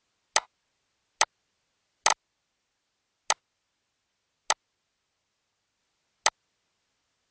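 Computer mouse clicking six times at uneven intervals, each a single sharp click, with silence in between.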